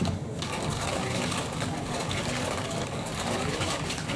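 Battery-powered cat toy's small motor running with a rhythmic whirring clatter as it sweeps a mouse-tipped wand round under its fabric skirt; it drops back briefly at the start and picks up again about half a second in.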